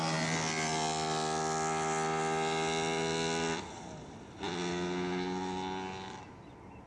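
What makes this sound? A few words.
kart engine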